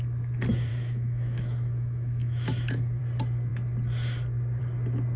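Scattered light clicks and taps from handling a sump pump and tools on a workbench, a few sharp ticks spread over several seconds, over a steady low hum.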